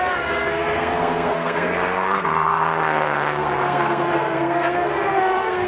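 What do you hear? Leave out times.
Racing motorcycles running flat out, their engine notes held high.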